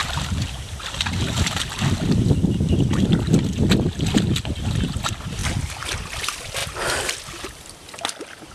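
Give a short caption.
Hands splashing and sloshing in shallow muddy canal water, in uneven bursts of short splashes, with wind rumbling on the microphone.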